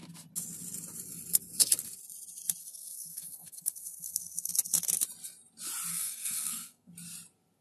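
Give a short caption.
Hand-working sounds from building a foam-and-balsa model plane: steady rubbing and scraping.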